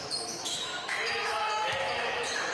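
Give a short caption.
A basketball bouncing on a hardwood gym floor as it is dribbled during play, with players' voices calling out, in a reverberant sports hall.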